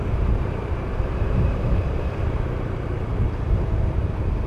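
Wind rumbling steadily on a helmet camera's microphone while riding a 2018 Honda Beat scooter down a street, with the scooter's engine and tyre noise running underneath.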